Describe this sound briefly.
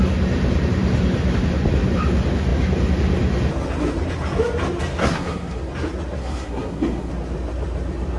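Freight train rolling along the track, heard from aboard one of its cars: a steady low rumble of wheels on rail with scattered clacks as the wheels cross rail joints.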